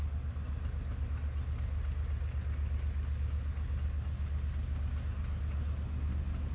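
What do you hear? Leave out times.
Diesel locomotive approaching a level crossing.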